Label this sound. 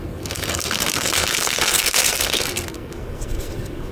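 plastic wrapper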